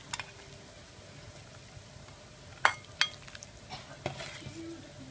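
A ladle clinking against a steel pot and a ceramic plate as boiled chicken pieces are scooped from the broth: about five short clinks, the loudest two close together about two and a half seconds in.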